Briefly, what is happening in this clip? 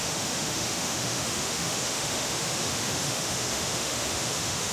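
Steady rushing of water, an even hiss with no rise or fall.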